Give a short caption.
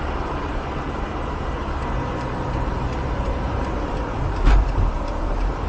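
Road traffic heard from a car stopped at an intersection: a steady low engine hum.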